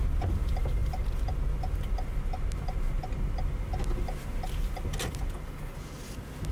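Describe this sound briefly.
Inside a Lexus car.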